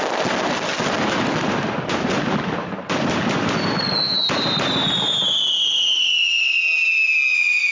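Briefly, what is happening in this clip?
Daytime fireworks battery firing continuously: dense crackling and bangs from coloured-smoke comets and shells.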